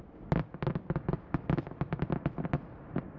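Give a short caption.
Distant aerial fireworks.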